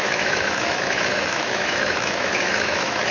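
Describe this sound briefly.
Electric hand mixer running steadily at an even speed, its two metal beaters whipping cream in a glass bowl.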